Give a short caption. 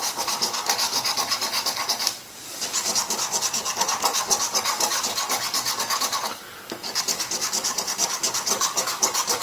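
Coin scraping the latex coating off a scratch-off lottery ticket.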